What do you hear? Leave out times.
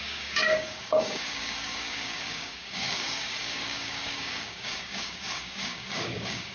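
A flower pancake sizzling in oil in a frying pan, pressed with a wooden spatula.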